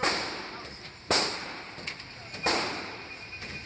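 Three gunshots, spaced roughly a second or more apart, each followed by a short echoing tail in an indoor range.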